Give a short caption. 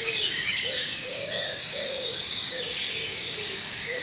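Dawn chorus of many songbirds singing over one another, with quick chirps and trills and a high note repeated steadily through most of it. Lower wavering calls run underneath.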